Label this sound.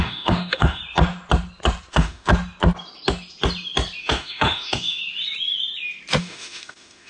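hand tool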